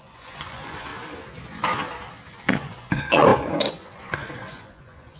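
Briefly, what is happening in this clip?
A woman clearing her throat and making short wordless vocal noises.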